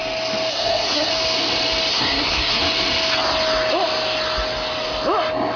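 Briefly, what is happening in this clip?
Canister vacuum cleaner running with a toy's string sucked into the nozzle, giving a steady whistling tone over the motor's rush of air.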